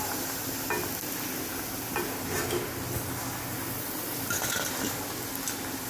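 Metal skimmer clinking lightly against a steel kadai and a steel plate while potato kababs are lifted out of the oil, with a faint steady sizzle of hot frying oil behind. There are a few single clinks, then a quick cluster of them about four and a half seconds in.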